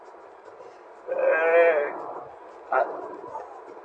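Steady road and cabin noise of a bus moving at speed. About a second in, a single drawn-out vocal call or cry rises over it, and a short knock comes near the end.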